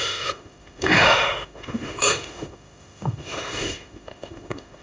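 A man breathing out hard in short gusts from the chilli heat of very spicy noodles, with one short, sharp cough about two seconds in.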